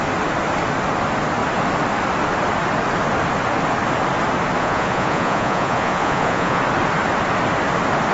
Caminho Lagoinha, Portugal - Lagoa Funda
This lagoon is located within the volcanic caldera of the Sierra de Santa Bárbara at about 900 meters altitude. It is surrounded by a varied endemic vegetation of Macaronesia. A windy day.
Recorded with Zoom Hn4 Pro.